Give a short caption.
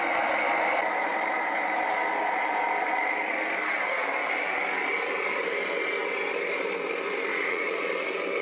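Gas burner firing into a small crucible furnace, a loud steady rush of flame with a high whistling tone running through it.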